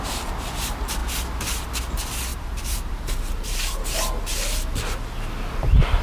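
Paintbrush bristles swishing across wooden deck boards as paint is brushed on, about two strokes a second, stopping about four and a half seconds in. Near the end, a brief low thump.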